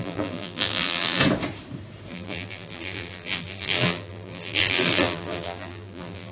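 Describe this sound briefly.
Velcro straps of a Bugaboo Donkey 3 bassinet's fabric being ripped open one after another.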